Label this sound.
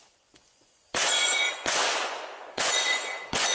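rifle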